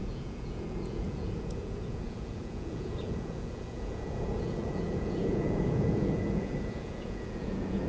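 Steady low rumble of background noise that swells a little past the middle, with a faint thin steady tone.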